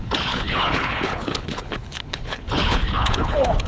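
Duel gunfire: a rapid string of sharp gunshot cracks in two noisy bursts, the first about half a second in and the second near three seconds. A short vocal cry follows near the end.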